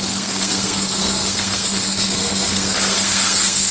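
Cooking in a kadai over a gas stove: a steady rushing hiss with a constant low hum underneath.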